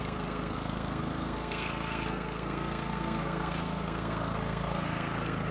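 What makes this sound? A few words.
lawn mower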